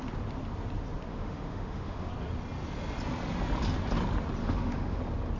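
City street traffic noise: a steady low rumble of cars on a cobbled street, with a few light clicks near four seconds in.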